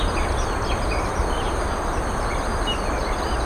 Stream sound, Beside the river embankment, Facing the village, Insect cry, Bird cry, Shotgun sound, Dog barking, Chicken crowing